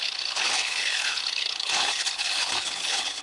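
Electric angle grinder with a wire wheel running against metal: a steady motor whine under a harsh, scratchy hiss, cleaning up a spring freshly brazed with brass. It stops near the end.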